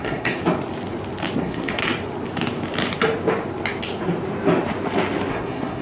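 Scissors cutting through a parcel's plastic wrapping and packing tape, then the plastic wrap crinkling and tearing as it is pulled off the box: a run of irregular sharp crackles.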